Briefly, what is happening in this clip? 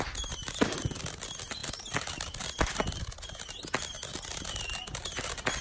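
A consumer firework cake going off on the ground.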